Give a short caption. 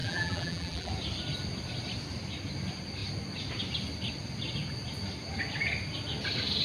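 Outdoor ambience.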